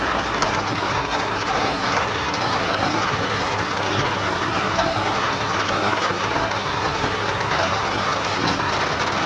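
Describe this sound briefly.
Hard rain pelting a car's roof and windshield, heard from inside the car as a steady, even hiss with a low steady hum underneath.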